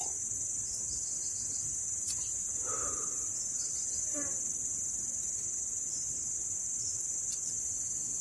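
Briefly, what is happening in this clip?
A steady, high-pitched chorus of jungle insects, with a couple of faint clicks.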